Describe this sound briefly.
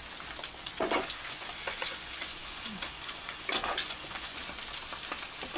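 French toast frying in butter in a pan: a steady sizzle, with a few short knocks spread through it.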